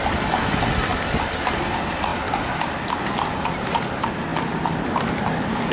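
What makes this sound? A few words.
horse hooves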